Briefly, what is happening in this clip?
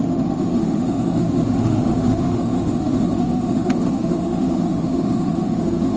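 Steady rush of wind and road noise on the microphone of a camera riding on a moving bicycle, with a few faint ticks.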